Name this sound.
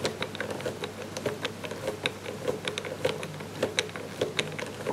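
combination lock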